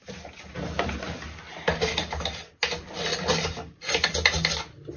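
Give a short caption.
Scrubbing and scraping inside the plastic base of a Xiaomi air humidifier with a cloth and a small brush, in irregular strokes with occasional knocks of plastic: limescale deposits being worked off.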